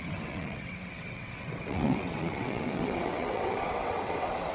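Car-wash pressure-washer wand spraying water onto a pickup truck's engine bay and front bumper: a steady hiss of spray that grows louder about two seconds in, with a steady low hum underneath.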